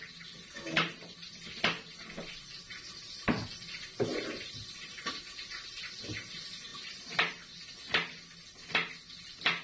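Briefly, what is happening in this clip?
Kitchen knife chopping vegetables on a plastic cutting board.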